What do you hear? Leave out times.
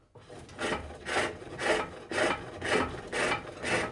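Hook tool cutting the core of a wooden lidded box turning on a foot-powered pole lathe.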